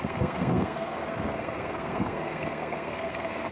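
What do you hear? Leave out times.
Outdoor background noise.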